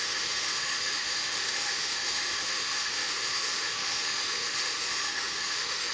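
Sawmill band saw running and ripping a log into boards: a steady, even hiss with a faint high whine.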